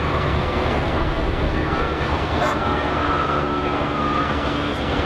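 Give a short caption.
Steady murmur of a large outdoor crowd, with wind on the microphone and scattered short high calls rising and falling over it.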